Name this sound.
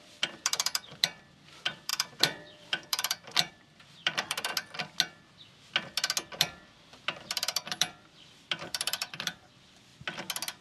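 ratchet wrench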